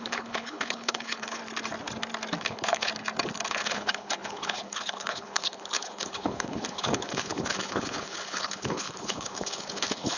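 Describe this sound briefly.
Thin plastic door vapour barrier being peeled off its sticky butyl sealant bead, crinkling and crackling in dense, irregular clicks, over a faint steady hum.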